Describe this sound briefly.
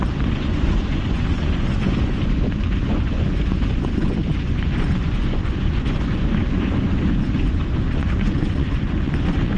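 Steady wind rumble on the microphone of a moving mountain bike, with a fainter hiss of tyres and air above it.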